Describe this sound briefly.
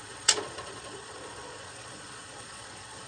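Grated bottle gourd sizzling steadily in a steel kadhai as its water cooks off.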